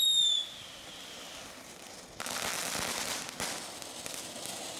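Small consumer ground fireworks going off: a ground spinner whistles with a falling pitch that stops under a second in, then small fountains hiss as they spray sparks, louder from about two and a half seconds in.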